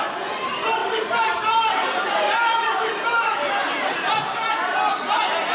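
Many spectators' voices talking and calling out at once in a gym hall.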